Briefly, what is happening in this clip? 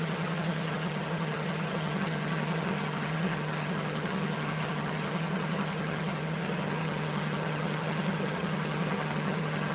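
Chinese mini lathe running at a steady speed, its motor and headstock gears giving a steady hum with one strong low note.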